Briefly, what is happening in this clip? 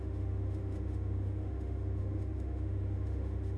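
Large diesel engines of Komatsu mining machines, a PC2000 hydraulic excavator and an HD785-7 haul truck, running with a steady low rumble and a few even hums above it.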